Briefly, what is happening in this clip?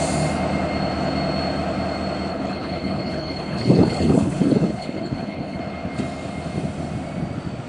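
Norfolk Southern SD70ACe diesel-electric locomotive, with its EMD 710 sixteen-cylinder two-stroke engine, running as it pulls away, its steady drone slowly fading.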